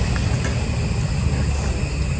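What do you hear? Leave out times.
Low rumble of wind buffeting the microphone, easing off a little, with faint steady high insect trills.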